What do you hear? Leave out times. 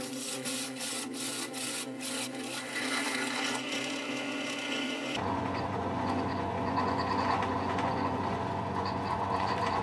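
Bench drill press running, its twist drill bit cutting through a steel flat bar with a steady grinding, scraping noise over the motor hum.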